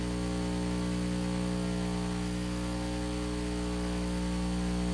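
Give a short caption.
Steady electrical mains hum: a low, even buzz.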